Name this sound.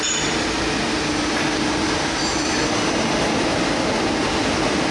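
CNC lathe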